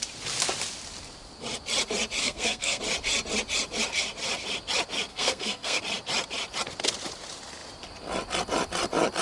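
A blade sawing back and forth through a thin dead wooden log, about four strokes a second, in two runs with a short pause between them.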